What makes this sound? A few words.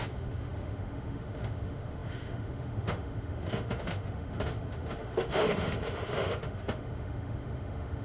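welder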